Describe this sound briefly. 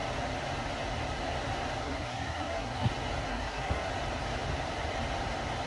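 Hitachi machine-room-less passenger lift car travelling down its shaft at 2.00 m/s.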